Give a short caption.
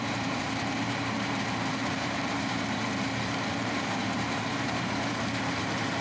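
Sugarcane harvester working a cane row: a steady diesel engine drone with the chopping and elevator noise, together with the truck running alongside being loaded, growing gradually louder.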